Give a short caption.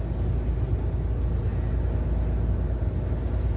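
Ferry running at cruising speed: a steady low engine drone with a faint even hum above it, over the rush of water along the hull.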